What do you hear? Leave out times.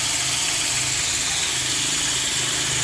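A machine's steady low hum under a continuous hiss of running water from a hose.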